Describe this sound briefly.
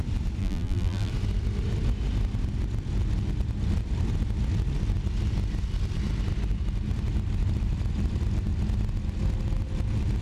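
Several large road motorcycles running at idle and low revs, pulling away slowly one after another.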